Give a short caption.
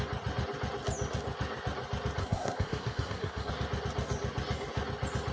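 A small engine running at a steady, rapid chug.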